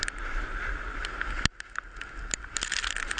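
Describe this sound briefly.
A volcano board sliding fast down loose volcanic gravel: a continuous scraping rush full of sharp ticks and rattles from grit, with wind buffeting the body-mounted camera's microphone.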